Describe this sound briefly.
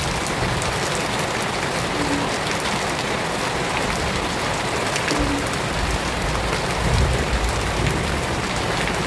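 Steady rain falling into a shallow puddle on wet ground, drops splashing on the water surface in a dense, even hiss. A few brief low rumbles rise and fade along the way.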